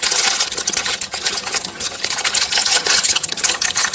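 Plastic snack bag being crinkled and folded in the hands: a dense, loud crackle that starts abruptly and dies away near the end.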